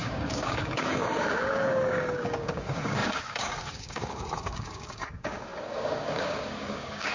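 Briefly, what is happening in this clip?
Skateboard wheels rolling, with several sharp clacks at irregular intervals from the board popping, hitting and landing.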